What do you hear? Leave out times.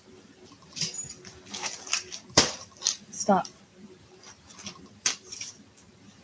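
A pet dog stirring beside the microphone: scattered light clicks and knocks.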